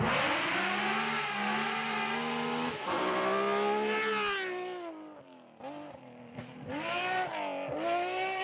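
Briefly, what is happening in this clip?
Rally car engines revving hard on a gravel special stage, including a BMW 3 Series sedan passing close. The engine pitch climbs steeply and falls sharply again and again as the drivers change gear and lift off.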